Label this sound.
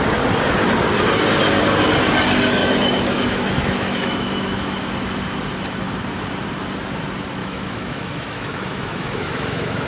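vehicle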